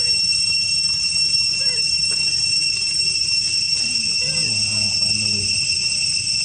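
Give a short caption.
Steady, high-pitched drone of insects, loud and unbroken, with faint voices murmuring beneath it.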